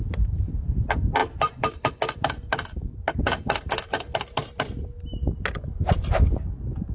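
A socket ratchet clicking rapidly, about five clicks a second, as it runs a nut onto an aluminium awning bracket. It pauses, then gives a few more clicks. Near the end there is a single ringing metallic ding.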